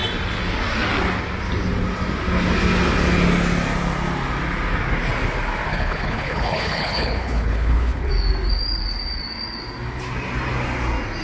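City street traffic: cars and motor scooters passing close by, with engine rumble and tyre noise. A thin high squeal sounds for a few seconds about two-thirds of the way through.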